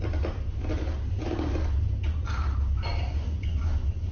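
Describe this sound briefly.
Spoon and fork clinking and scraping against a plate while eating: an irregular scatter of taps and clicks.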